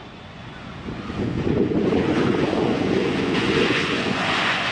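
Jet engine noise from a Boeing 777-300ER's two GE90 turbofans on the takeoff roll. It swells to a loud, even rush about one and a half seconds in, with wind buffeting the microphone, and cuts off suddenly near the end.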